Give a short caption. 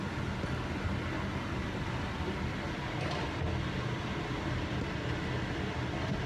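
Steady fan noise from a kitchen range hood running over the stove, with a few faint clicks and knocks.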